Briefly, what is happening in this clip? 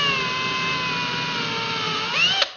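Light taps and clicks of a steel undermount drawer slide being set against a plywood drawer to mark the pin hole.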